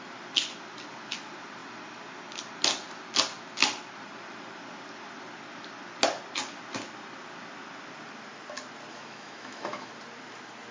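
Kitchen knife chopping through pieces of crab onto a cutting board: about a dozen sharp, irregular knocks, the loudest about six and a half seconds in, over a steady background hiss.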